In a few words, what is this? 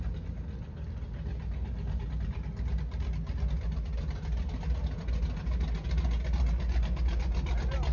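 car engine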